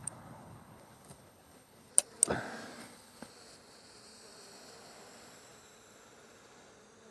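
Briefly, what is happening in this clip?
Honey bees buzzing faintly and steadily around the hives.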